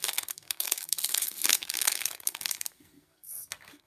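Metallic foil blind-bag pouch crinkling in the hands as it is pulled open and unfolded, a dense irregular crackle that dies down for the last second.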